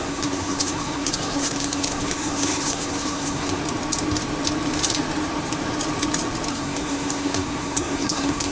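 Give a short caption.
Thin origami paper crinkling and rustling faintly as fingers fold and shape it, in scattered soft crackles. A steady faint hum runs underneath.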